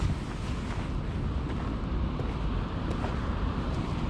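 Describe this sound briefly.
Steady rush of river water flowing hard below a dam, with wind buffeting the microphone.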